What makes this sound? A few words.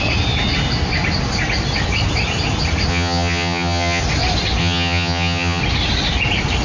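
birds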